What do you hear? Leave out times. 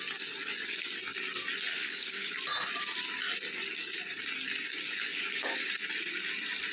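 Marinated chicken and sliced onions sizzling in hot oil in an iron kadai: a steady hiss that starts abruptly, with a few clinks of a steel spoon against the pan.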